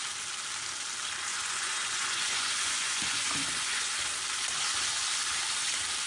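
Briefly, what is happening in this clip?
Chicken karahi curry sauce sizzling in a karahi on a gas hob, stirred with a metal ladle that clicks against the pan now and then.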